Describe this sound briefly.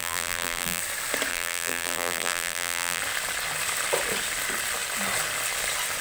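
Boal catfish pieces sizzling steadily as they fry in oil in an iron kadai, with a few sharp clicks of a metal spatula against the pan.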